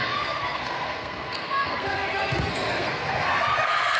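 A volleyball rally in a large hall: the ball is struck and bounces, with a heavier thud about two and a half seconds in. Players and spectators call out over it, rising near the end as the point is won.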